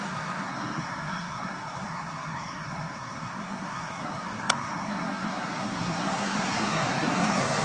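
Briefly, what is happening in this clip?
A golf club striking a ball.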